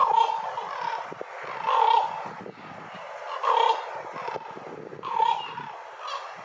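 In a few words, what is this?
raven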